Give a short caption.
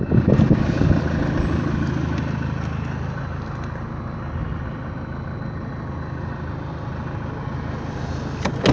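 Ford Galaxy doors being opened and shut with the engine idling underneath: sharp handle and latch clicks and a series of door knocks and thuds.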